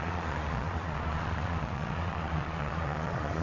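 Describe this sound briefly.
Twin turbofan engines of an Air Canada Embraer E-Jet running at takeoff thrust during its takeoff roll, heard as a steady jet noise. Wind noise on the microphone runs through it.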